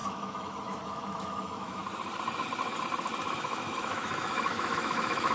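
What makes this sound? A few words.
lathe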